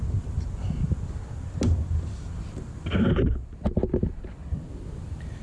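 Handling noise of a wooden deck board and a decking lever tool being shifted and set on a joist: irregular knocks and scrapes over a low rumble of wind on the microphone, with a sharp click about one and a half seconds in and a cluster of knocks around four seconds.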